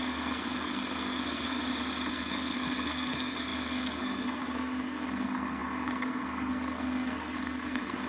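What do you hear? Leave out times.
Warco metal lathe running steadily as a 5 mm twist drill in the headstock chuck cuts a pilot hole in a quick-change tool post block, lubricated with cutting fluid and drilling smoothly.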